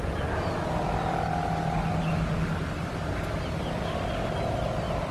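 Outdoor ambience: a steady low rumble with a faint held hum, and short high chirps of small birds now and then.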